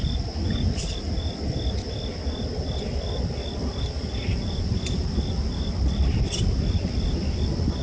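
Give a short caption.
Insects trilling.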